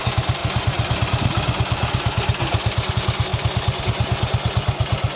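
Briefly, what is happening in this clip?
1934 Triumph 5/1 550cc single-cylinder motorcycle engine idling with an even, steady beat.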